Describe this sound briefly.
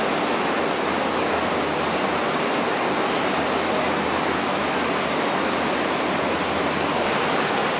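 Steady rushing of falling water.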